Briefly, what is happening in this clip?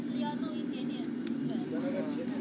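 People talking over a steady low mechanical drone, with a few light clicks.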